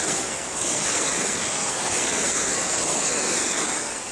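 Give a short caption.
Sea waves breaking and washing up a pebble beach.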